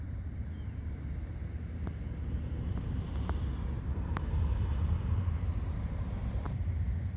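Single-engine light aircraft's piston engine and propeller running at low power as it taxis at a distance: a low drone that swells a little about halfway through, mixed with wind rumbling on the microphone and a few faint clicks.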